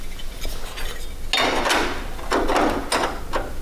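Hand-made sheet-steel repair panel clinking and scraping against the car body's steel as it is offered up into the cut-out rust repair area, with a few short knocks about halfway through and again a little later.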